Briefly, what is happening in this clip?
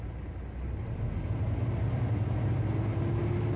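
2006 Cummins ISX15 diesel engine heard from inside the truck cab: it idles.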